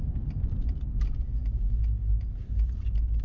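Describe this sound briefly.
Engine and road noise inside a moving vehicle's cabin: a steady low rumble with many small rattles and clicks.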